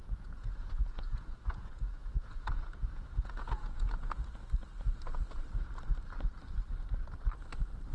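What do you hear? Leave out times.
Mountain bike ridden over a rough forest trail, heard through a handlebar-mounted action camera: a constant low rumble with frequent sharp knocks and rattles as the bike and mount are jolted.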